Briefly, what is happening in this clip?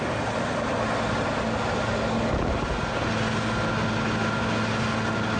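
Jet boat engine running at speed, a loud steady drone over the rush of water beneath the hull.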